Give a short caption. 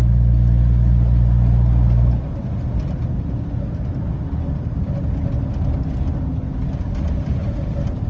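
1982 Ford F-150 engine and drivetrain droning steadily inside the cab while driving along a snow-covered road.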